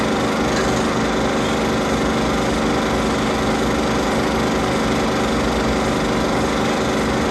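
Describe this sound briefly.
Film projector running steadily: a continuous mechanical whir with a fast, even flutter underneath from the film advancing through the gate.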